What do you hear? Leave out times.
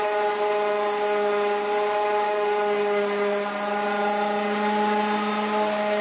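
Corded electric sander running steadily with a motor whine and sanding hiss as 320-grit paper works the edge of a pine case.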